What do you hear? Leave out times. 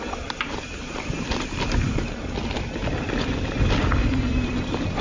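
Mountain bike ridden over a dirt singletrack: knobby tyres rumbling over dirt and rocks, with clicks and rattling knocks from the bike.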